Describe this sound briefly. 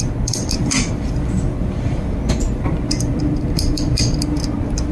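Sanrenmu folding multi-tool knife being handled: scattered sharp metal clicks as screwdriver bits are fitted into its bit holder and the tools are folded.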